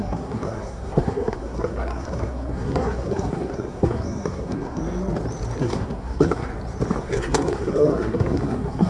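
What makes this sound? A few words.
bird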